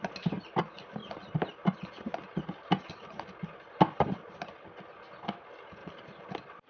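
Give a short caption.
Wooden rolling pin knocking and clattering on a steel plate while roti dough is rolled out.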